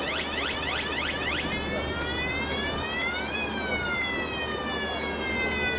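Warning siren of a bridge beam-launching gantry, sounding fast rising whoops about four a second. About one and a half seconds in it changes to one slow wail that rises and then falls away. A steady low machinery hum runs underneath.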